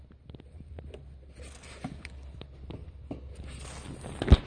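Hands working at the fuel line connectors on top of a fuel pump module: small clicks and rustling of plastic sheeting, with one sharp knock about four and a half seconds in.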